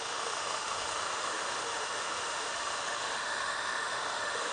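Car engine idling under load, with the air conditioning running and the transmission in gear, a steady noisy hum that swells slightly at the start. The engine is shaking hard at idle, a vibration that gets worse with these loads on.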